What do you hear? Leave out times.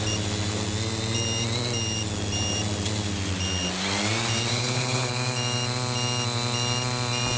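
3DR Y6 multicopter's motors and 15-inch propellers droning steadily in flight.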